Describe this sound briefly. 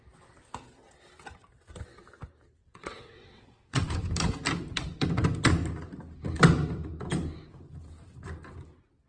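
Repeated sharp clicks and knocks of hard parts being handled and snapped into place, as the last piece of a wall-hung toilet installation is fitted.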